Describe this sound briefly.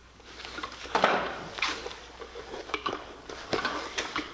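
Leather being rubbed and pressed down by hand onto a boot's bottom.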